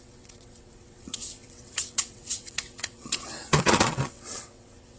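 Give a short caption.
Small clicks and taps of a cast Carter WA-1 carburetor body and its small metal parts being turned over and handled by hand.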